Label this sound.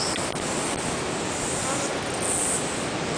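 insects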